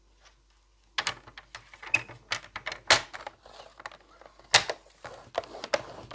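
A scoring tool scraped along a groove of a cutting and scoring board, creasing a sheet of cardstock: an irregular run of short scrapes and clicks that starts about a second in.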